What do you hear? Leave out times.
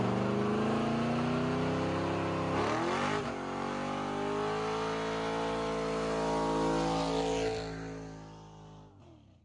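LS-swapped V8 in a squarebody Chevrolet C10 pickup revving hard and holding high revs during a burnout, the rear tyres spinning.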